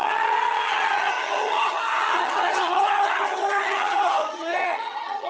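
A group of men shouting and cheering together over each other as a goal is scored in a small-sided football match, with a sharp knock right at the start.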